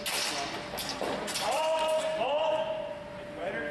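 Longswords striking in a fencing exchange: a quick cluster of sharp hits in the first half second, then shouted calls from the officials.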